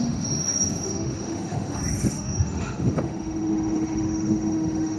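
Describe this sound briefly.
Melbourne trams running on street track: steel wheels rumbling on the rails.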